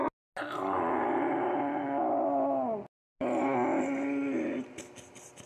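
A person's voice making long, drawn-out groaning monster sounds, two sustained groans whose pitch sinks at the end, voicing the toy creatures. The sound breaks off abruptly several times at edit cuts.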